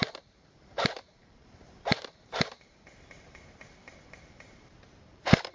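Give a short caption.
Electric airsoft rifle firing sharp single shots, one or two at a time with short pauses.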